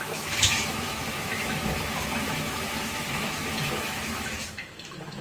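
Electric drip coffee maker brewing: hot water bubbling and dripping through into the glass carafe, with a sharp click about half a second in. The sound drops quieter about four and a half seconds in.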